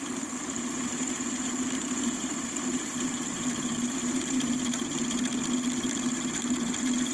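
Warco lathe running steadily with a 6.8 mm twist drill in the spindle chuck, fed gently into a metal block to drill a cross hole, with a steady hum and a faint high whine. The cut is intermittent because the drill is breaking into an existing bore.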